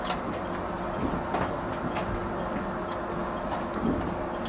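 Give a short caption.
JR 213 series electric train heard from the driver's cab, rolling slowly along a station platform: a steady low rumble with a faint steady hum, broken by scattered sharp clicks and creaks.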